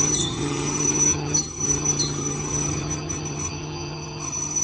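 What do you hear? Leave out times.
Small gas engine of a handheld cutting tool revving up and easing off over and over as it cuts through thick, tall weed stalks.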